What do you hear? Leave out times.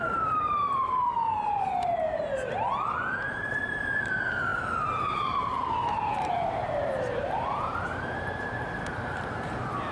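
Emergency vehicle siren sounding a slow wail.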